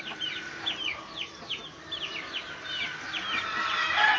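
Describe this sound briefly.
Young chickens peeping: a steady run of short, high, falling chirps.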